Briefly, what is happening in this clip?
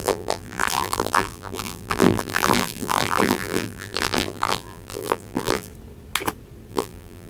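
Keycap-set packaging being opened by hand: rustling, crinkling and tearing with scattered small clicks and taps.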